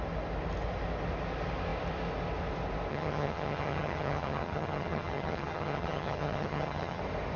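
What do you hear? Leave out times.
EMD diesel locomotives on a passenger excursion train (an F9A leading, with an F7B and an SD50-2 behind) running with a steady low engine drone as the train rolls slowly through a curve.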